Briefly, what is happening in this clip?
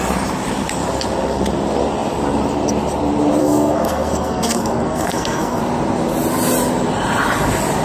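Steady low rumble of motor engines running, with a pitched hum that shifts now and then.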